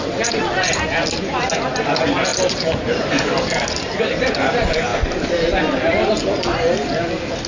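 Low background voices with frequent light clicks of poker chips being stacked and handled at the table.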